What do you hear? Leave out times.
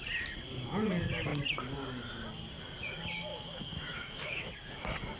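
Steady high-pitched chorus of insects chirping, with scattered short sharper chirps and clicks over it.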